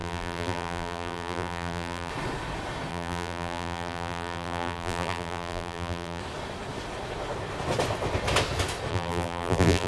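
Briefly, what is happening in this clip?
Express passenger train running at speed, heard from the open door of a coach: a steady rumble of wheels on rails.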